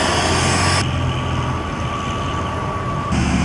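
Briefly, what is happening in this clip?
Heavy eight-wheeled military missile launcher trucks' diesel engines running.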